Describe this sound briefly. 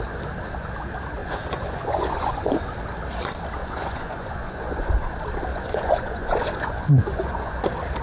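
Steady high-pitched chirring of night insects such as crickets, over the soft trickle of a shallow rocky stream.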